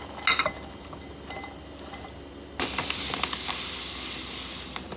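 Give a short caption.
Kitchen clicks and knocks.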